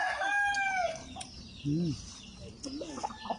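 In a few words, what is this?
rooster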